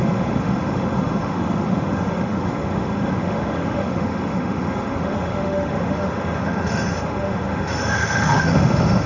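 Cessna 172S's four-cylinder Lycoming engine and propeller running steadily with wind noise as the plane rolls along the runway. Near the end, a brief high-pitched tone sounds over it.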